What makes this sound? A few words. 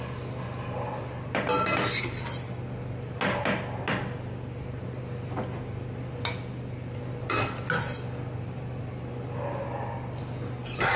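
spoon and pot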